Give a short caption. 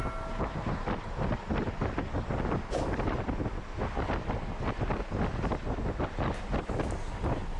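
Vehicle in motion: a steady low hum.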